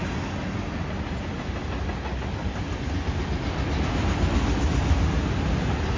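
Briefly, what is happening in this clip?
Freight train's tank cars, covered hoppers and autorack cars rolling past on a curve: a steady rumble and clatter of steel wheels on rail.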